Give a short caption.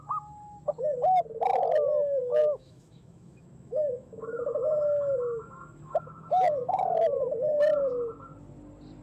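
Recorded cooing of three dove species overlapping in repeated phrases: spotted dove, zebra dove and barbary dove. Lower cooing phrases alternate with runs of fast, high, pulsed notes, with a few short sharp clicks between them.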